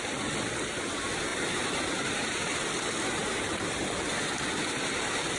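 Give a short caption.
Wave pool surf washing in and foaming around the shallows, a steady rushing of water.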